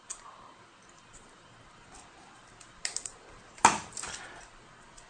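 Side cutters snipping through a metal tab strip that joins battery cells, one sharp click about three and a half seconds in, amid light clicks and handling of the metal-clad cell pack.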